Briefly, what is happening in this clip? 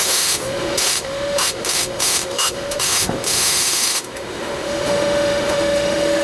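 Electric arc welding on 2x2 square steel tubing: the arc crackles and hisses in a long series of short bursts as he lays stitch welds.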